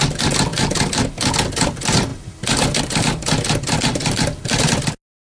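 Typewriter keys clacking in quick succession, about six keystrokes a second, with a brief pause midway. The typing stops about four and a half seconds in.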